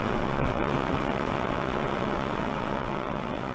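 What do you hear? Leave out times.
Car engine and tyres as the car pulls forward and rolls across a concrete floor, heard from inside the cabin.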